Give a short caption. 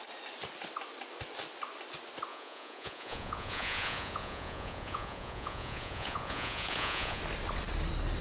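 Insects trilling steadily and faintly, with scattered light clicks and knocks.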